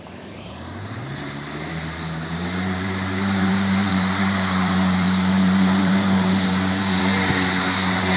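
Polaris RZR side-by-side's engine pulling hard up a steep dirt hill climb: its pitch rises over the first couple of seconds, then holds steady while it grows steadily louder as the machine comes closer.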